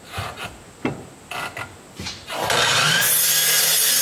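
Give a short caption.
DeWalt miter saw making a cut through a board.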